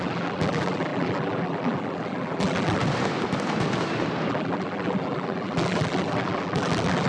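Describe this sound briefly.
Aerial fireworks shells bursting in a dense, continuous barrage.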